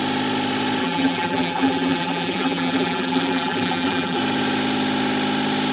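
Kioti CK3510 compact tractor's three-cylinder diesel engine running at a steady, unchanging low speed while the tractor backs slowly.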